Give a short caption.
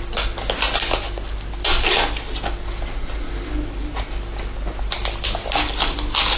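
Protective wrapping being picked at and peeled off a small plastic phone charger by hand: irregular crinkles and small clicks.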